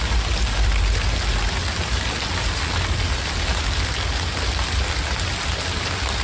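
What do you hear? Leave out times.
Steady rain falling.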